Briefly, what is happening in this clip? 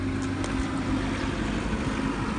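A steady low hum of a motor running, an engine-like drone that holds level throughout.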